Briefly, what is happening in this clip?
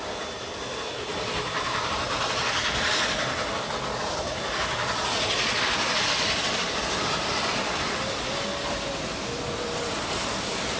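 A narrow-gauge steam train rolling along the track, heard from an open passenger car: a steady rumble of wheels on rail with clickety-clack and some steam hiss.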